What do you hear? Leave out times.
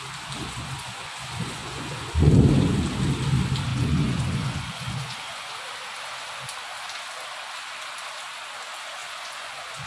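Steady hiss of heavy rain falling on a tiled courtyard and garden plants.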